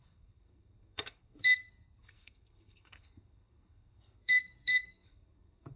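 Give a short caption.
A Cosori air fryer's touch panel gives several short single beeps as its buttons are pressed.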